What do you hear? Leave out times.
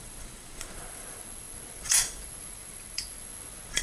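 Mosquito Tactical Calf folding knife, just reassembled on its pivot washers, being worked open and shut: sharp metallic clicks of the blade snapping open and closed.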